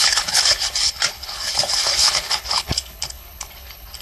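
Clear plastic binder pouch and laminated sheets rustling and crinkling as the sheets are slid into the pouch, with scattered light ticks; it quietens near the end.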